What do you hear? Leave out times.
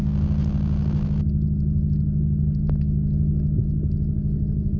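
Steady low hum of a docked ship's machinery heard underwater, several level tones droning without a break, with faint scattered clicks over it.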